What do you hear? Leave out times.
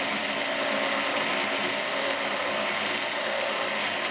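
DeWalt portable bandsaw running steadily as its blade saws through the steel barrel of an AR-180B rifle just behind the integral muzzle brake.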